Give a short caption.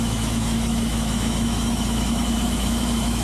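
A motor vehicle's engine running at a steady pitch while driving along a road, with no pauses or changes in speed.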